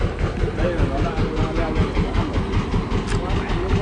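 Wooden fishing boat's engine running with a steady, rapid knocking rhythm as the boat gets under way after the anchor is pulled up.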